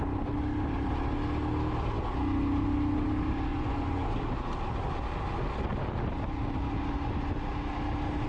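Motorcycle on the move: the engine runs at a steady note under heavy wind rush on the microphone.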